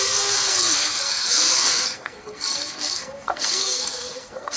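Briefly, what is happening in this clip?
Huina 580 RC excavator's electric motors whining in many short bursts that rise and fall in pitch as the boom, arm and bucket move, over a steady high hiss of motor and gear noise.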